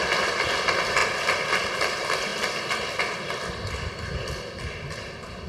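A crowd clapping, a dense patter of hand claps that dies away gradually over several seconds.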